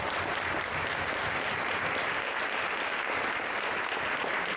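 Audience applauding: steady clapping from many hands, kept up without a break.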